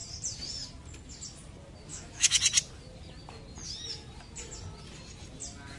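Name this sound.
songbird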